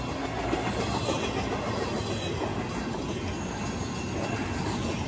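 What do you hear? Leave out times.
Empty intermodal well cars rolling past at speed: a steady rumble of wheels with clacking over the rail joints. The crossing's mechanical warning bell rings through it.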